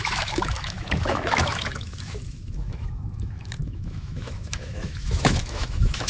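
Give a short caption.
A hooked Indian salmon thrashing and splashing at the surface beside a wooden boat as it is pulled in on a handline.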